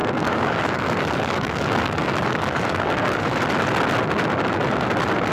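Loud, steady wind rush buffeting the microphone while riding on a moving motorcycle.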